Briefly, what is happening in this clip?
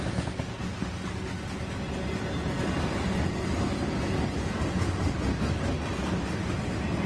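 Freight train cars, tank cars and autoracks, rolling past close by: a steady rumble and clatter of steel wheels on the rails, with repeated clicks throughout.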